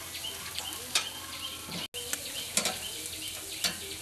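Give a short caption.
Whole marinated quail sizzling on a charcoal grill's metal grate, with metal tongs clicking and scraping against the grate as the birds are turned.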